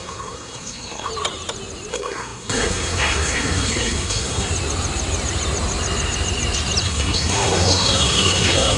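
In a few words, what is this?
fire and birds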